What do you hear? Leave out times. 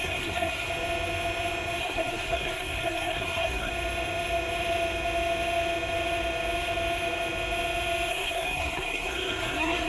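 Hydraulic deblocking rams of a bulk bag conditioner working: two hydraulic cylinders drive the conditioning platens in and out against a bulk bag, with a steady machine whine and hum.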